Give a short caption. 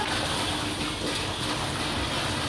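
Thick chicken curry simmering in a pan with a steady bubbling hiss, and a few sharp clicks of a wooden spatula against the pan as it is stirred.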